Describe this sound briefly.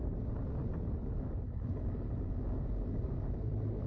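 BMW R1200GS Adventure's boxer-twin engine running steadily while riding on the road, mixed with steady wind noise on the microphone.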